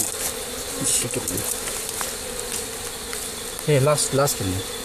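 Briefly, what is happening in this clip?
Honey bees buzzing around a nest exposed in a cut-open tree trunk: a steady hum.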